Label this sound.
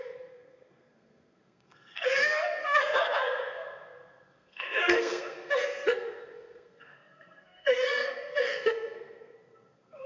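laughter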